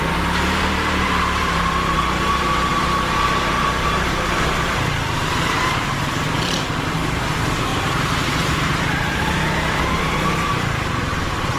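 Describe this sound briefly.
A motorcycle engine running as the bike rides slowly, its pitch drifting gently up and down, over steady road and wind noise.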